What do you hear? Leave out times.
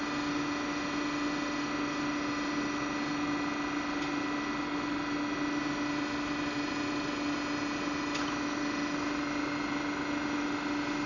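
A machine running steadily: an even hum with one strong low tone and several higher ones, never changing, with a few light clicks and knocks scattered through it.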